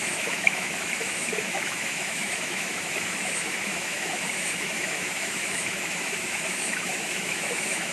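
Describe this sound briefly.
Shallow stream running steadily over rocks.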